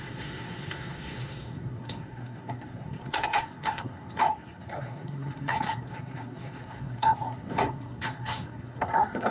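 Kitchen faucet running onto a dish in the sink for about two seconds, then stopping. Then a string of sharp clinks and knocks as plates and bowls are handled and set against each other.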